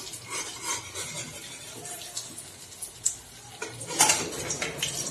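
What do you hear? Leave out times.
Ariselu, a rice-flour sweet, frying in oil in an iron kadai: a soft steady sizzle, with metal clinks and scrapes of a slotted steel spoon against the pan.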